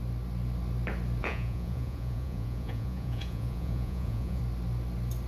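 Two sharp light clicks, about half a second apart, as items are set down and moved inside a glass mouse tank, over a steady, low pulsing hum.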